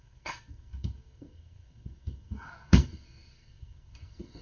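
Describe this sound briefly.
Small screwdriver prying at the seam of a plastic smart-plug housing to release its snap clips: scattered small clicks and scrapes of plastic.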